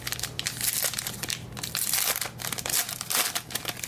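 Foil trading-card pack wrapper being torn open and crumpled in the hands, a dense, irregular crinkling and crackling of the metallic foil.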